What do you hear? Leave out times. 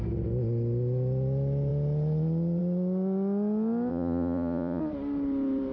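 2008 Yamaha R6's inline-four with an Akrapovic full race exhaust, heard from the rider's seat, revving up and down through a run of corners.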